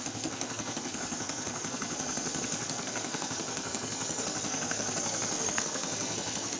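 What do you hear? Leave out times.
Homemade two-cylinder Stirling engine running steadily at speed, a fast, even mechanical clatter.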